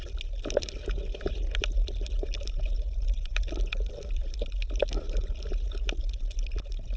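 Water bubbling and gurgling, with irregular small pops over a steady low hum.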